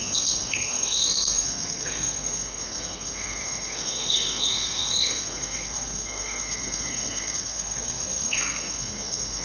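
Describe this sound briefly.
A steady high-pitched whine hums under the recording, with a few faint clicks now and then, such as from a computer mouse.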